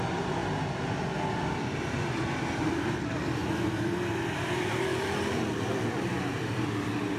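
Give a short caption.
Steel-block V8 engines of limited late model race cars running laps on a dirt oval, a steady, continuous engine drone with the pitch wavering as cars pass and go round the turns.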